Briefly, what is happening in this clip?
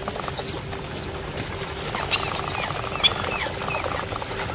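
Little ringed plovers calling.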